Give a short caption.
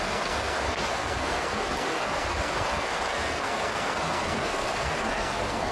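Shallow river running over rocks: a steady rushing hiss of flowing water, with a few light clicks.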